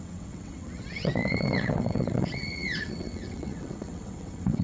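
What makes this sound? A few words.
fireworks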